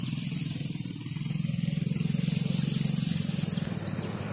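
A small engine running nearby, a low rapidly pulsing rumble that grows louder about a second in and eases off after about three seconds.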